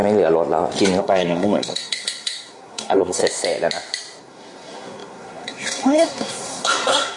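A metal spoon clinks and scrapes against a fine-mesh metal strainer and a stainless saucepan as gravy is pushed through the strainer. There are sharp, ringing metal clinks, and the loudest come near the end.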